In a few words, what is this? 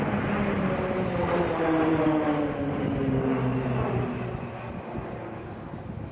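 airplane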